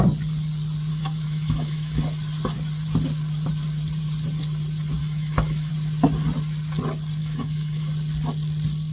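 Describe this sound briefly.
Chopped tomatoes and vegetables sizzling in a hot non-stick frying pan as a wooden spoon stirs them.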